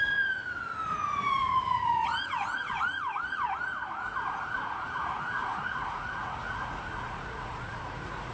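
Emergency vehicle siren, loud: a held wail that slides down in pitch for about two seconds, then switches to a fast yelp of quick rising sweeps, about three a second, that slowly fade. Low traffic rumble underneath, growing near the end.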